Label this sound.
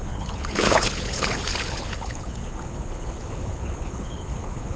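water splash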